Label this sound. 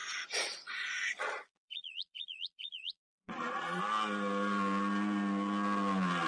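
animal calls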